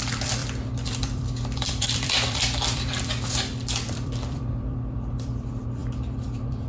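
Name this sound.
foil wrapper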